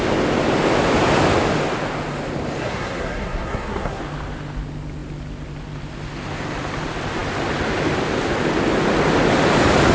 Chenggong Township, Taiwan - sound of the waves
Sound of the waves
Zoom H6 XY+NT4